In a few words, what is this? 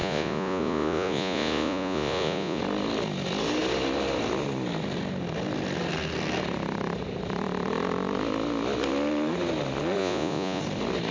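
dirt bike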